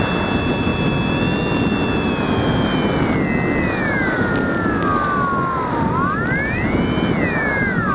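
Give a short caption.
The electric motor and pusher propeller of a Bixler RC foam plane whining as heard from the plane's own onboard camera, over a steady rush of air.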